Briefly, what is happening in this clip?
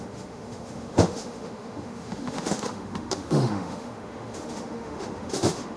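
A few sharp knocks and softer thumps of sealed cardboard hobby boxes being moved and set down on a table, over a steady room hum.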